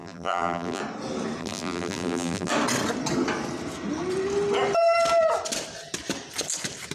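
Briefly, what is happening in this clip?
Cat yowling.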